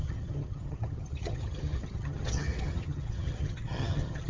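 Wind buffeting the microphone in a gusty low rumble, with faint water moving around the submerged jetty steps.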